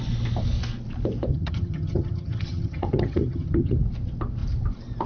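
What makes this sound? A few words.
trolling motor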